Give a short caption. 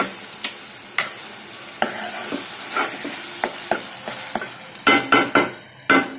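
Onion and ginger-garlic paste sizzling in hot oil in a non-stick kadhai, being sautéed toward golden brown. A wooden spoon stirs it, scraping and tapping against the pan.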